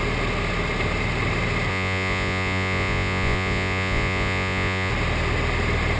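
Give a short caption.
SD-1 Minisport light aircraft's engine and propeller running steadily in flight.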